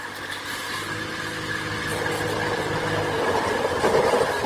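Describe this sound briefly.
Diesel engines of a small bulldozer and a dump truck running.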